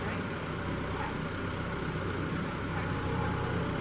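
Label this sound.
tractor engine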